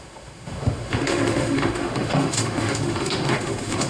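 A stainless steel pot's lid rattling and clinking against the rim as the pot is tilted, with watery tomato juice starting to pour into a plastic pitcher about a second in.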